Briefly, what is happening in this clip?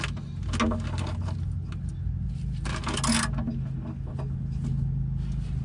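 Ratchet wrench clicking in short runs, with small metal knocks, as the oil drain plug is loosened on a Mercruiser 3.0 engine.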